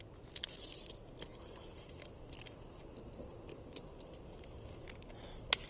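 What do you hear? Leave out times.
Close handling noises as a caught fish and a tape measure are handled: scattered clicks and rustles.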